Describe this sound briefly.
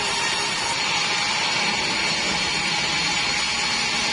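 Band sawmill cutting a meranti log lengthwise into boards: a steady whine of the band blade running through the wood over the mill's machinery.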